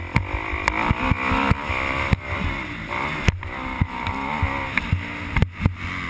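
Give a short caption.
Motocross bike engine revving up and down as the bike is ridden round a dirt track, its pitch rising and falling repeatedly. Wind rumbles on the helmet-mounted microphone, with sharp knocks throughout.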